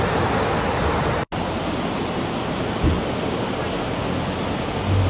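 Shallow mountain stream rushing steadily over rocks and small riffles, an even, continuous wash of water. The sound cuts out for an instant about one and a half seconds in, then carries on.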